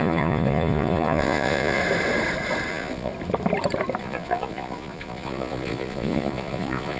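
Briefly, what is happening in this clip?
Scuba diver's breathing heard underwater through the regulator.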